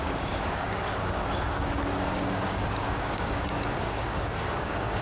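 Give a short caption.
Hoofbeats of a horse cantering and jumping over fences on a grass arena, heard over a steady outdoor background hiss with a few faint sharp clicks.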